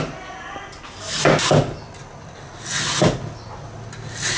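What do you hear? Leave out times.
Chinese cleaver slicing a peeled lotus root on a wooden cutting board.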